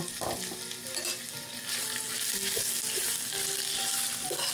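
Sliced onions sizzling in hot oil in a stainless steel pan while a metal spoon stirs them, clicking and scraping against the pan. The sizzle grows louder about two seconds in.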